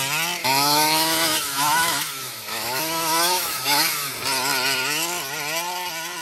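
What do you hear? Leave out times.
Two-stroke petrol engine of a large-scale RC monster truck, the Primal RC Game Over, revving hard and easing off repeatedly as it drives, its pitch rising and falling many times.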